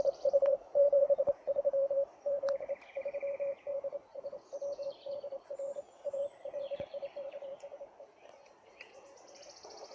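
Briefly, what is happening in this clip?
Morse code (CW) from a homemade 1 W shortwave transceiver, heard through a small portable speaker: a single mid-pitched tone keyed on and off in dots and dashes over receiver hiss.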